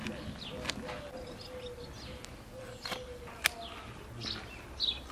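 Birds chirping in the background while scissors snip through green garden stalks a few times, each snip a sharp click, the loudest about three and a half seconds in.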